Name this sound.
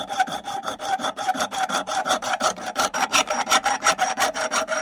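handsaw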